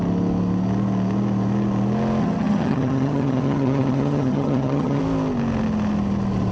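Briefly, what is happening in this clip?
Dirt late model race car's V8 engine at racing speed, heard from inside the cockpit: the pitch climbs steadily down each straight.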